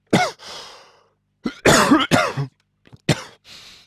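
A man coughing: one cough about a third of a second in, a longer, louder fit of several coughs around two seconds in, and two more coughs near the end.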